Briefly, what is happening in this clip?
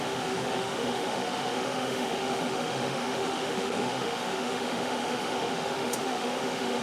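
A fan running in the background, a steady whir with a low hum: the air conditioner's fan.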